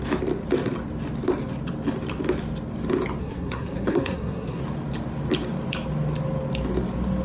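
People chewing small baked donut snacks, with irregular soft crunches and mouth clicks several times a second.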